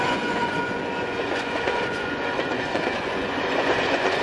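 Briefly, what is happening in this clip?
ČD class 751 diesel locomotive hauling a passenger train: the engine running and the train rumbling over the rails as it passes.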